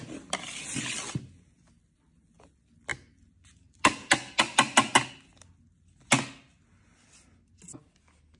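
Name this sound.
whisk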